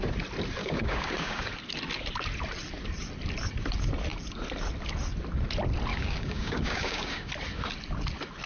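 Choppy sea water lapping and slapping against the plastic hull of a Hobie Revolution 13 kayak. Two dull knocks come through, about a second in and again near seven seconds in.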